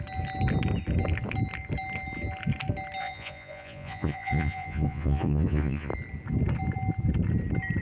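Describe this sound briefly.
Bells on Kankrej cattle ringing and jangling as the herd walks. Under them runs a low rumble that swells and fades.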